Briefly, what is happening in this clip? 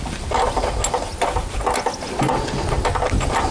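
A spark plug wrench unscrewing the spark plug from a petrol generator's four-stroke engine: irregular metallic clicks and scrapes as the wrench turns.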